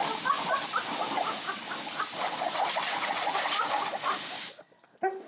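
Compressed air hissing from an air-compressor blow gun nozzle, cutting off about four and a half seconds in and giving one more short blast just after. Short high squeaky whines from an excited dog come through over the hiss.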